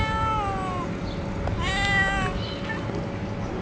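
Street cat meowing twice: a long meow that drops in pitch at its end, then a shorter one about two seconds in.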